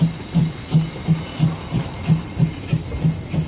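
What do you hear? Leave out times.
Narrow-gauge steam locomotive 99 1782-4 pulling away with a train.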